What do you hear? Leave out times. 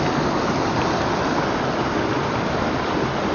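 Creek water rushing over a shallow, rocky riffle.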